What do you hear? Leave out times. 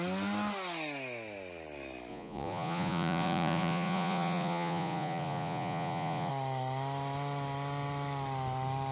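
Stihl MS 180 chainsaw's two-stroke engine at high revs cutting wood, its pitch wavering under load.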